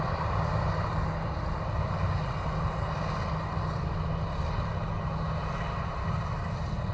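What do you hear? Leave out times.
Claas self-propelled forage harvester running steadily at work, chopping grass for silage and blowing it into a trailer, with a steady high whine over the engine and tractor noise.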